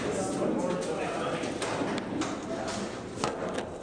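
People's voices in a hard-walled room, with a couple of sharp knocks, about two seconds in and near the end.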